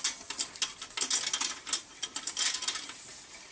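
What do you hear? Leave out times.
Hands smoothing and pressing repair tape onto a chrome motorcycle muffler: irregular crinkling, rubbing and small clicks.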